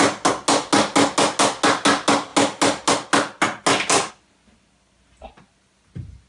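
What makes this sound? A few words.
toy hammer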